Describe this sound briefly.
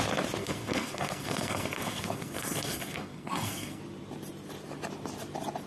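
Thin plastic carrier bag crinkling and rustling as hands open it and handle the items inside.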